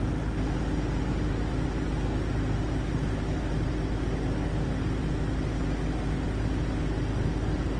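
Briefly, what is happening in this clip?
Engine of an AgroTK YM12 mini excavator running steadily at a constant speed while the machine is being operated, a continuous hum with no revving changes.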